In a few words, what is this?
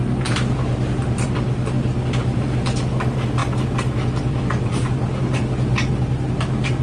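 eating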